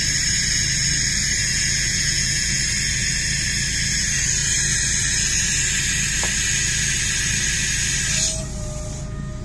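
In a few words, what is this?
air brakes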